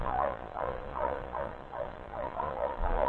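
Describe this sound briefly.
A pack of boar-hunting dogs baying faintly in a chase, many short overlapping calls.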